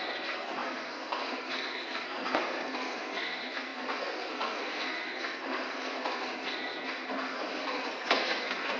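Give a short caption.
Five-track vertical form-fill-seal liquor pouch packing machine running.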